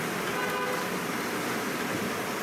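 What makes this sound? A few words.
street traffic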